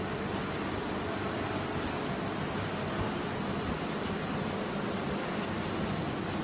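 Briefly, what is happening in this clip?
Snack pellet extrusion line machinery running: a steady, even rushing noise from the motors, conveyors and fans, with a faint high steady whine.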